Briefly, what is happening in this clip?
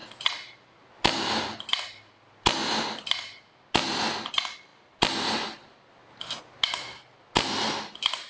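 Hand air pump being stroked to charge a homemade PCP air gun's fire-extinguisher cylinder with air.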